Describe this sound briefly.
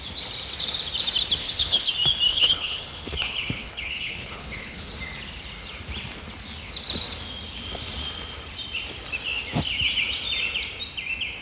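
Wild songbirds singing.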